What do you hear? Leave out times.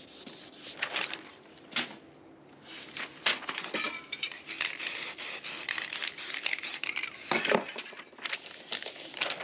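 A sheet of paper being pressed and rubbed by hand against a spray-painted board, rustling and crinkling in irregular crackles.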